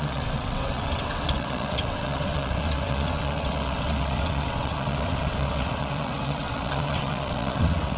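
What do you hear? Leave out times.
A JCB 3DX backhoe loader's diesel engine runs steadily while it works.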